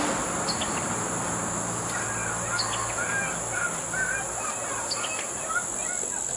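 Outdoor ambience: a steady high-pitched insect drone, such as crickets, with short bird chirps scattered throughout.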